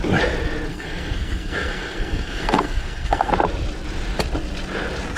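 Mountain bike riding noise: a steady low rumble of wind on the microphone, with a few sharp clicks and rattles from the bike in the second half.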